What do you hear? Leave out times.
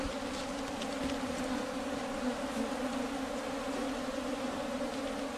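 A honeybee colony buzzing: many bees together making a steady, even hum with a low drone and a higher overtone.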